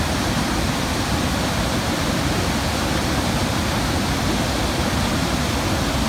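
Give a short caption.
Water pouring over a low concrete river weir into the pool below: a steady, unbroken rush of falling water.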